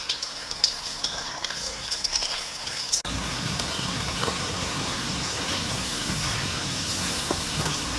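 Hand-cut potato fries deep-frying in hot oil in a stainless steel wok, the oil crackling and popping. About three seconds in it turns suddenly to a fuller, steady sizzle.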